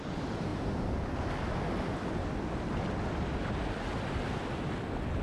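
Surf washing and breaking on a sandy beach, with wind buffeting the microphone.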